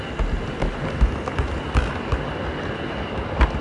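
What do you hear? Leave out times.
7mm-scale (O gauge) model train of coaches rumbling past over a model girder bridge: a low rumble of wheels on track with irregular clicks and knocks.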